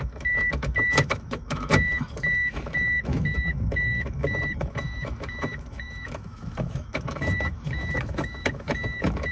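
Car's dashboard warning chime beeping steadily, about three short beeps a second, sounding as the key goes into the ignition; it stops for about a second past the middle and then resumes. Scattered clicks and knocks of the key and hands at the dash sound alongside it.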